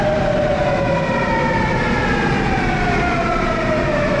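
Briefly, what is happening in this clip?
Seoul Subway Line 8 electric train braking as it pulls into the station: its traction motors whine in several tones that fall steadily in pitch.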